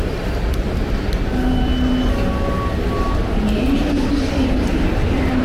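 Airport terminal hall ambience: a steady low rumble with faint distant voices.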